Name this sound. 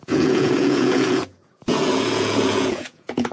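drill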